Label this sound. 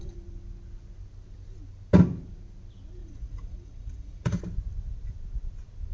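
firewood logs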